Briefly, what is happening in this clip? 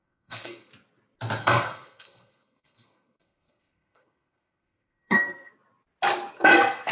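Intermittent kitchen handling noise.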